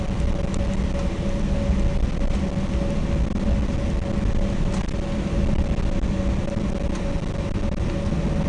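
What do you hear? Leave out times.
Embraer E-190's twin GE CF34 turbofan engines heard inside the cabin over the wing: a steady low rumble with a whine.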